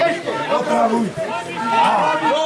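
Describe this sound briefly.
Several voices talking over one another close to the microphone, the chatter of people at the pitch side during play.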